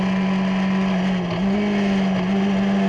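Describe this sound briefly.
Onboard sound of a Skip Barber formula race car's 2.0-litre SOHC engine at racing speed, held high in long steady pulls.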